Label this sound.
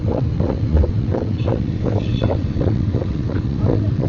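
fries tossing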